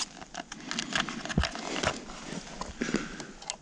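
Trail camera being handled and its plastic case opened: a run of small plastic clicks and knocks, the sharpest about two seconds in.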